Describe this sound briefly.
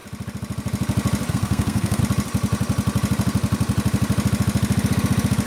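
Yamaha Mio scooter's single-cylinder four-stroke engine, bored out with a 59 mm block and breathing through an Apido aftermarket exhaust, idling and being blipped on the throttle.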